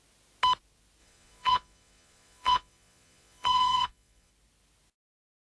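Radio time signal: three short beeps a second apart, then a longer final beep at the same pitch.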